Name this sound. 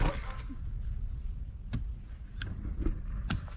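objects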